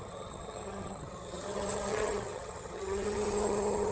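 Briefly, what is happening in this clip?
Radio-controlled aerobatic model airplane's motor and propeller.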